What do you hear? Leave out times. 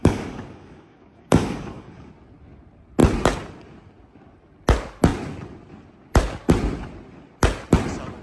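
A multi-shot consumer firework cake firing shot after shot.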